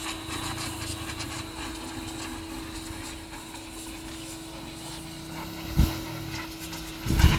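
Huter W105-GS electric pressure washer running with a steady hum and hiss, with a single thump about six seconds in.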